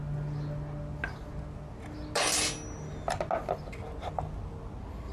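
A new air filter element and rubber breather hose handled by hand against the motorcycle's air cleaner backplate. A short loud scrape comes just under halfway through, then a quick run of sharp clicks and light clinks.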